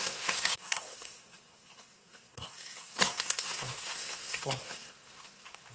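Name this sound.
man grunting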